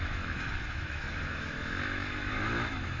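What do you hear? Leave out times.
Honda CRF450 single-cylinder four-stroke motocross bike engine running hard, revs rising and falling as it is ridden around a dirt track, heard from a helmet camera.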